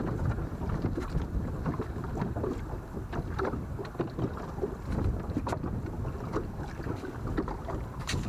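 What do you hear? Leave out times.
Wind buffeting the microphone, with water lapping and slapping against the hull of a small boat; the noise rises and falls unevenly, with no engine running.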